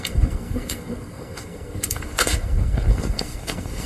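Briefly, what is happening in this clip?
A rooster crows.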